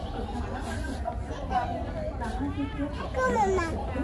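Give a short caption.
Several voices talking at once, children among them, over a steady low background rumble.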